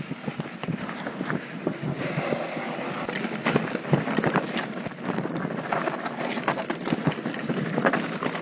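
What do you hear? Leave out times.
Mountain bike rattling and clattering as it rolls fast over a rocky dirt trail, its tyres crunching on loose stones and dirt in a dense run of irregular knocks.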